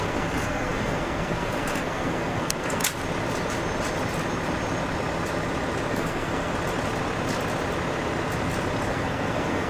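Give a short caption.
Diesel semi-truck engines idling, running steadily.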